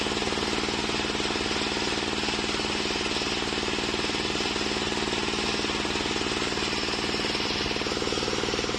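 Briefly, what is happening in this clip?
Homemade engine-driven circular saw running steadily, its large blade ripping waru timber, with a constant engine drone under the whine of the cut.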